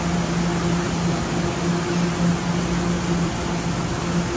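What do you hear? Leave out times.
Steady hum from a Taiwan Railways Taroko Express tilting electric train standing at the platform, its air-conditioning and auxiliary equipment running with two low droning tones.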